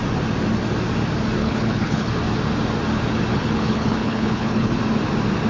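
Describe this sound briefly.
Steady mechanical hum over even background noise at a railway platform beside standing heritage passenger carriages, with no sudden sounds.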